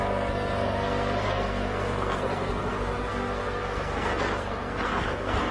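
Dump truck engine running steadily.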